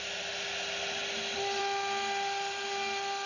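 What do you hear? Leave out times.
CNC router spindle running at a steady high whine while its bit cuts grooves through a wooden panel, with the rushing noise of the cut underneath. The whine's overtones come and go as the cutting load changes.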